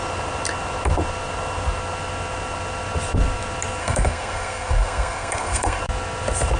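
Computer mouse and keyboard clicks: about half a dozen sharp, scattered clicks over a faint steady electrical hum.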